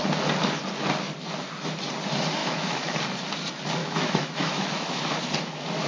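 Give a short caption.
Waterproof bivy bag fabric rustling and crinkling continuously as it is gathered and rolled up by hand, with many small crackles.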